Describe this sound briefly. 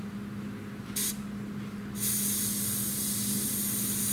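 Airbrush spraying paint in hissing bursts.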